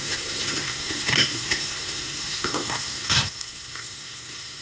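Chunks of sucuk sausage sizzling in hot oil in a stainless steel frying pan. There are two sharp knocks, about one and a half and three seconds in, and the sizzle eases a little after the second.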